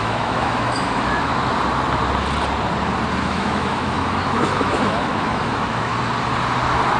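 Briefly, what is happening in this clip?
Steady road traffic noise with a low engine hum, with faint voices in the background.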